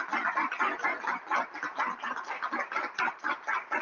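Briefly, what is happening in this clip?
Audience applauding.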